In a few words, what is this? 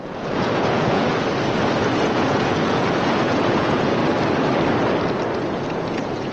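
ocean waves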